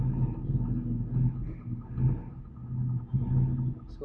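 A low hum with rumble underneath, swelling and fading in level.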